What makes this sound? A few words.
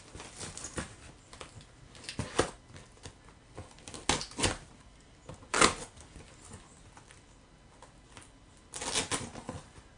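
plastic wrapping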